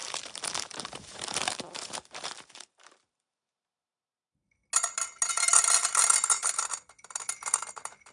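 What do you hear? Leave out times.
Dry cat food clattering into a bowl.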